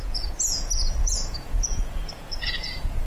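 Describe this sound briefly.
Birds chirping.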